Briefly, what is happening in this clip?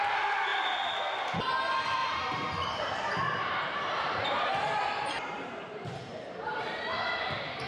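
Indoor volleyball rally on a hardwood gym court: the ball being struck again and again while players and spectators call out, echoing around the large hall.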